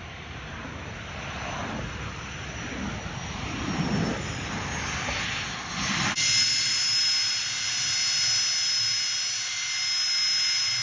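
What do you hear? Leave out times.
Gulfstream business jet's turbofan engines running as it taxis: a rushing jet noise that swells and fades.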